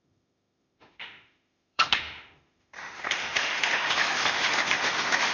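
Snooker cue tip striking the cue ball, then a second later two sharp clacks as the cue ball hits the black and the black is potted. About a second after that, steady audience applause starts and carries on.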